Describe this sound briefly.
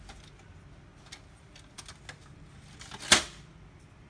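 Scattered clicks and knocks from parts of an opened HP LaserJet M203dn laser printer being handled.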